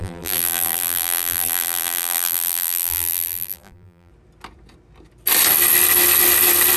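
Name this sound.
air ratchet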